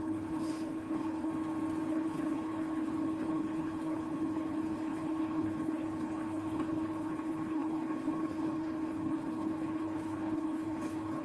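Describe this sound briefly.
Electric cooktop running under a pressure cooker: a steady hum from its cooling fan, with a strong low tone and a fainter higher one.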